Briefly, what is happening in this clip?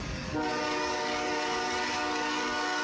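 Passing freight train rumbling.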